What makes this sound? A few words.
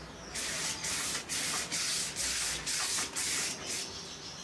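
paintbrush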